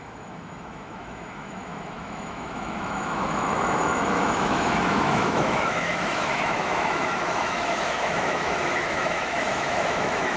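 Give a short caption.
Trains passing through a station.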